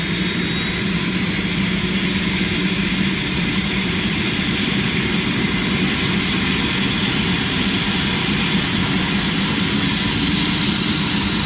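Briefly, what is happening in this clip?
Airbus H145 rescue helicopter starting up on the ground.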